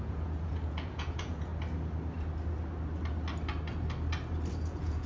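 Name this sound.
parrot on cage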